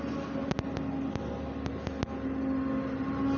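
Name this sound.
backhoe loader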